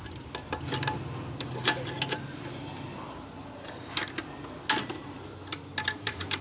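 Irregular metallic clicks and scrapes of a screwdriver and spanner working a rusted nut and bolt on a car's CNG kit mounting, over a low steady hum. The rust makes the bolt stiff to turn.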